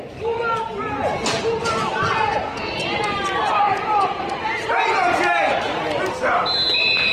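Players and sideline spectators shouting and calling out during a youth football play, then a referee's whistle blows near the end with one long, steady, shrill tone, stopping the play.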